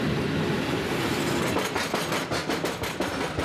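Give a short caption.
San Francisco cable car running on its rails, a steady loud rumble and rattle.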